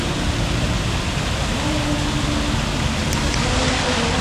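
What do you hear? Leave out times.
Steady outdoor city noise: a continuous low rumble with a faint hum of tones in the background.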